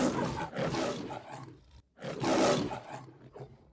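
Lion roaring twice, the MGM film-logo roar. The second roar starts about two seconds in and trails off near the end.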